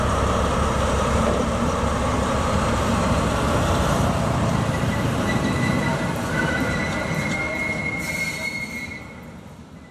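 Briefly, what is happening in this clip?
Diesel locomotive in OHE Cargo livery rolling slowly past, its engine running with a steady low drone.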